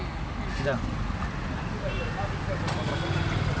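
Steady rumble of street traffic, with faint voices in the background.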